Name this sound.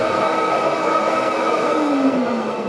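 scroll saw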